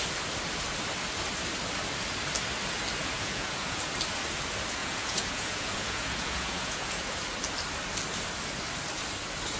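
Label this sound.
rain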